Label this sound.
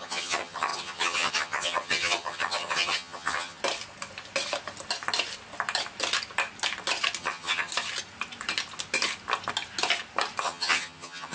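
spoon and bowl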